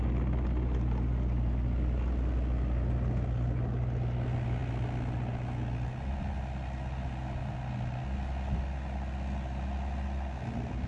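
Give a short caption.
Kubota KX121-3 mini excavator's diesel engine running under hydraulic load while handling a log.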